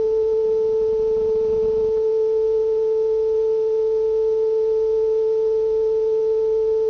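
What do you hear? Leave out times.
Television closedown tone.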